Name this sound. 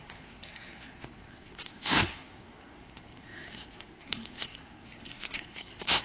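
plastic bag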